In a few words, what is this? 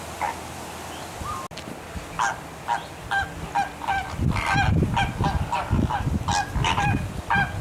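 flamingo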